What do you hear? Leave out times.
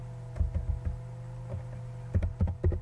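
Computer keyboard being typed on.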